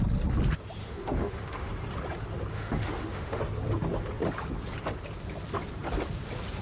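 Wind rumbling on the microphone aboard a small boat, cut off suddenly about half a second in. After that comes a quieter steady low hum with scattered light clicks and knocks.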